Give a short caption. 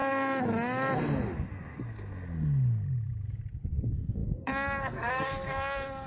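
Two-stroke snowmobile engines revving hard in deep powder. A high, steady engine note holds.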